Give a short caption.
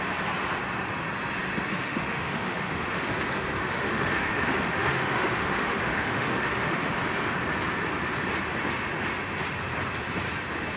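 Freight train cars rolling past on the rails: a steady rumble of wheels on track.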